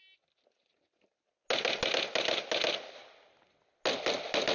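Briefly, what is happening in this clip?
Custom USPSA Open-division race pistol firing rapid strings of shots, several fast shots per string.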